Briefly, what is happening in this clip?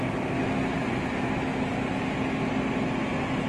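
Passenger train rolling slowly along a station platform: a steady running rumble with a steady low hum.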